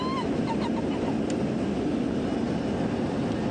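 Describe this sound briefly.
Airliner engine and cabin noise heard from inside the cabin: a loud, steady rushing sound that does not change.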